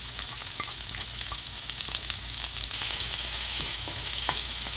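Chopped onions, green chillies and curry leaves sizzling steadily in hot oil in a non-stick kadai as they are stirred, with light scrapes and clicks of the spoon.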